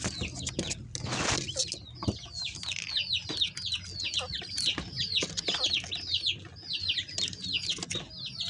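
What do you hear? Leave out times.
Many small cage birds chirping without pause in quick, short, falling calls, over the rustle and knocks of bird seed being scooped from a plastic bucket and fed out.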